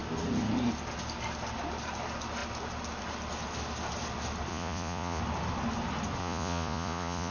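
Dogs milling about, heard faintly: a short, low dog whimper about half a second in over a quiet, steady outdoor background.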